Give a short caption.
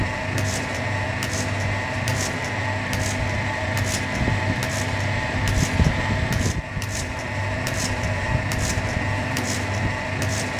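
Dairymaid portable bucket milking machine running during milking.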